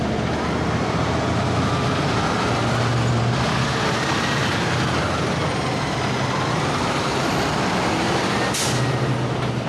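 Peterbilt 567 dump truck's diesel engine running at low speed as the truck and its pup trailer pull past, loudest about halfway through and fading as it moves off. A brief, sharp air-brake hiss comes near the end.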